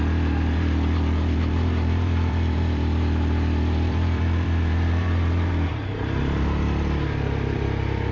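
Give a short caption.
ATV engine running under way across sand, its revs changing with the throttle.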